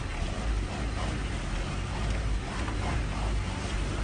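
Off-road 4x4's engine running steadily at low revs on a steep muddy trail, a low rumble heard from inside the cab.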